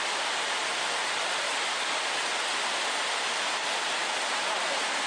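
Steady, even rushing hiss with no distinct events, like rain or running water.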